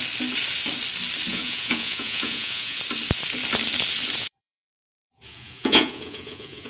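Chopped onion and green chillies sizzling as they fry in oil in a nonstick pan, stirred and scraped with a spatula. The sound cuts out for about a second two-thirds of the way through, then the sizzle comes back quieter with one sharp knock.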